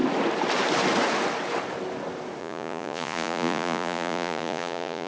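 Sea waves washing onto a beach, the surf swelling about half a second in and again after a sudden drop in the middle.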